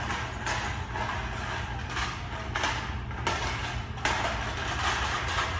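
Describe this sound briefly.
A steady hiss with a low hum and a few knocks.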